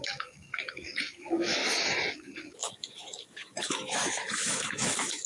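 Close-up chewing and mouth smacking of people eating rice and curry by hand, with many short wet clicks. There is a short rushing sound about one and a half seconds in, and the clicking grows denser in the second half.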